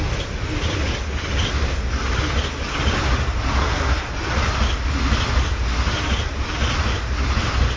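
German ICE high-speed train passing close by at speed: a loud rush of wheels on rails with a deep rumble and a regular beat of about two pulses a second as the wheel sets go by. It starts suddenly at full loudness.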